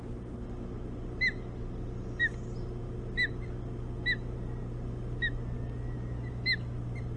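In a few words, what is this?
bird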